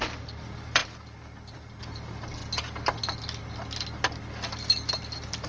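Light clicks and jingles at irregular moments, of keys and door hardware being handled to open a door, over a steady low hum.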